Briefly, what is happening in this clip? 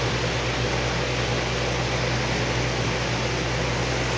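Steady machinery hum inside an ice plant.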